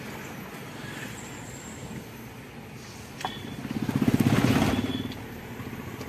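Steady engine and road noise inside a moving car's cabin. About three and a half seconds in it swells louder with a fast low throb for a second or so, then settles back.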